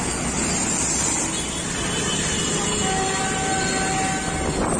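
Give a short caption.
City road traffic: motorbike and auto-rickshaw engines and passing vehicles blend into a steady din.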